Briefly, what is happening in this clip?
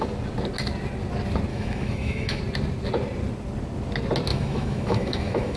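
Scattered, irregular faint clicks from a 1964 VW Beetle's drum brake adjuster being turned with a screwdriver through the adjusting hole, setting the brake shoes a little tighter so they drag slightly on the drum.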